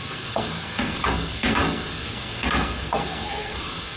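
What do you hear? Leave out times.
Wooden spatula stirring and scraping chopped beetroot and amaranth leaves around a non-stick frying pan, with irregular knocks against the pan over a steady faint sizzle.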